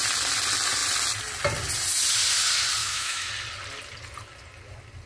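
Chicken pieces sizzling in hot oil in a skillet, with a light knock about one and a half seconds in. The sizzle flares briefly, then dies away as liquid is poured into the pan and cools it.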